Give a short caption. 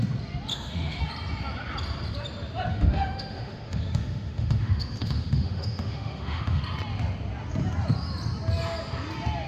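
Basketball game sounds in a large gym: a basketball bouncing on the court again and again, among the voices of spectators and players.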